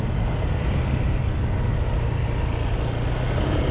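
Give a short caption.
Honda PCX 150 scooter's single-cylinder engine running while riding, under heavy wind noise on the camera microphone. The engine pitch rises and falls gently in places.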